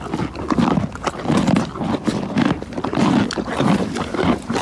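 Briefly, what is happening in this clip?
An equine (pony or donkey) crunching and chewing raw carrots close to the microphone: irregular crisp crunches with a few sharper snaps as pieces break.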